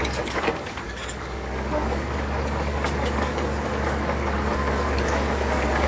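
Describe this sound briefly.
Shantui crawler bulldozer's diesel engine running steadily under load, with the clatter of its steel tracks.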